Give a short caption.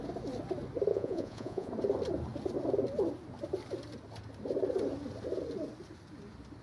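Domestic pigeons cooing in repeated rolling bursts, with a few sharp clicks.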